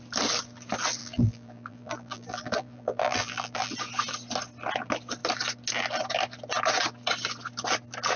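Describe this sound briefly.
Trading-card packs being opened by hand.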